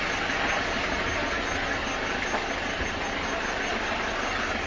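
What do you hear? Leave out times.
Steady noise of a vehicle engine running, with a low rumble under an even hiss.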